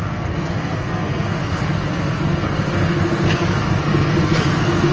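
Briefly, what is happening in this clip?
Diesel shunting locomotive's engine running as it approaches.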